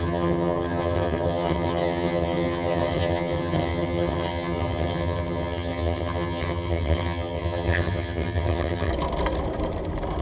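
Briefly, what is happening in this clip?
Bicycle rolling over brick paving, heard through a handlebar mount: a steady rumbling rattle from the road vibration.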